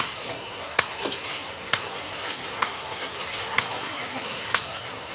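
Arrastra ore mill running on its diesel drive: a steady low engine hum with a sharp mechanical clack repeating about once a second.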